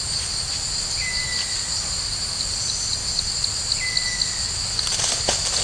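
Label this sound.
junglefowl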